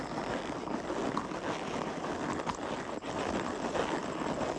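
Horse walking along a trail under a rider: a steady rustling noise of its movement, with a few faint clicks.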